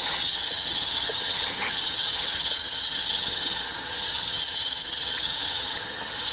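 A high-pitched insect chorus, swelling and fading about every two seconds.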